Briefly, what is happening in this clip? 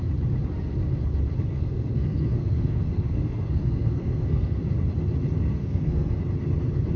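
Steady low rumble of a KTM passenger train running along the track, heard from inside the carriage, with a faint steady high whine.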